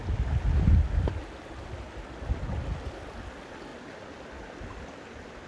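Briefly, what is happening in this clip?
Shallow rocky moorland stream, Grinds Brook, running over stones with a steady rushing and trickling.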